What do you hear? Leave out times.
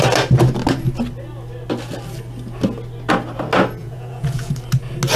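Hands handling trading-card boxes and packs: plastic wrapping crinkling and tearing, with cardboard boxes knocking and sliding on a tabletop. It comes in scattered bursts of rustling and sharp clicks.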